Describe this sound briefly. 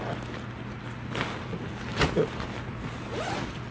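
Zipper on a nylon packing cube being pulled open in several short strokes.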